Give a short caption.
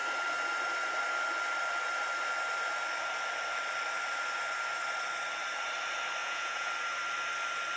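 Wagner HT400 heat gun running.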